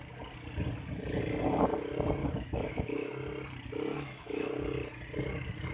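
ATV engine running and revving up and down while riding over a dirt track, heard from on board the machine. It has a constant low rumble and engine pitch that rises and drops several times.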